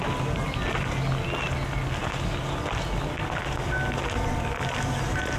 Maribor, Piramida - pentecoste sunday soundscape
below Piramida, a little chapel on the vineyard hills above Maribor, a really bad band is playing in the distant center of town, various churchbells come in, bikers and pedestrians climbing up the hill, wind.
(SD702, AT BP4025)
Maribor, Slovenia